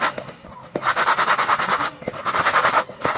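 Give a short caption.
A scrub brush scrubbing a soapy shoe in quick back-and-forth strokes.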